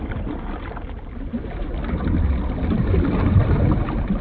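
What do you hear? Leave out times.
Ocean ambience.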